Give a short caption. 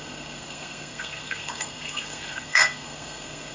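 China crockery clinking, as a teacup or plate is set down.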